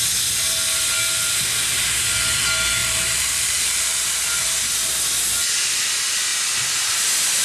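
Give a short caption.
Susquehanna 2-8-2 steam locomotive #142 hissing steam.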